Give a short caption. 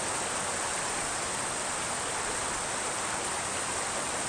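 Steady rush of fast-flowing water tumbling over stones in a narrow concrete- and stone-walled ditch.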